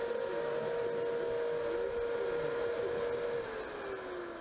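CNC milling machine's spindle running an end mill through an acrylic plate, a steady whine. About three and a half seconds in the spindle begins to slow, its pitch falling as it winds down.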